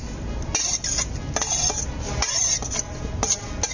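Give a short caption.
Metal spoon scraping and clinking against a stainless steel bowl as chopped vegetables are tipped into a soup pot, a run of short, sharp clinks and scrapes over a low steady rumble.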